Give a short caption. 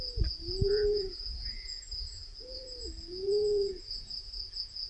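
Black-naped fruit dove calling: a pair of low coos.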